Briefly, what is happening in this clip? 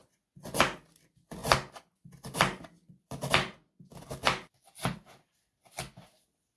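Crinkle-cut knife slicing carrots on a wooden cutting board.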